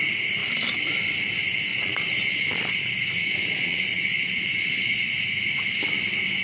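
Chorus of night insects such as crickets, trilling steadily in two high, unbroken bands, with a few faint clicks.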